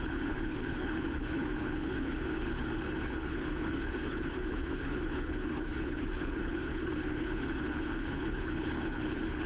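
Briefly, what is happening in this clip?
Light aircraft's piston engine and propeller running steadily in cruise flight, heard from a camera mounted outside on the airframe.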